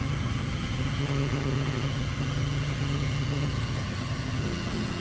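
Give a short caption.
Motorcycle riding at a steady cruise, its engine running under a constant rush of wind noise from the onboard camera.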